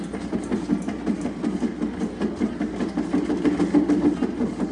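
Large cat exercise wheel spinning under a running cat, rolling on its base with a steady low rumble that pulses quickly.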